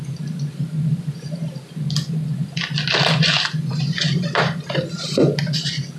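A steady low hum, with a cluster of rustling and crackling noises in the middle, ending in two sharp clicks about a second apart.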